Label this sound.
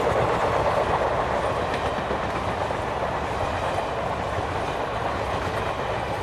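train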